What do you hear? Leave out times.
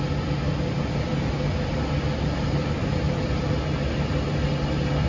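Steady industrial machinery noise with a low hum.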